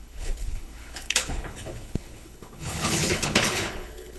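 Oven door opened and a baking dish of salmon pulled out of the oven: a few knocks and clicks, then a scraping rub about three seconds in.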